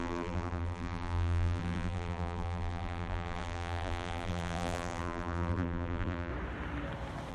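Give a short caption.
Highway traffic passing below: cars and trucks driving by with steady road noise.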